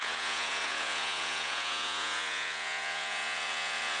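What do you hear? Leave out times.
Makita XRH01 18V cordless SDS-Plus rotohammer in hammer-only mode, chipping into old concrete with a steady buzzing hammer action.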